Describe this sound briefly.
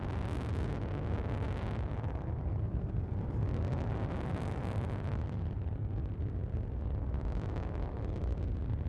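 Rocket engine firing on SpaceX's Grasshopper reusable test rocket during a vertical takeoff-and-landing flight, heard through a hall's loudspeakers.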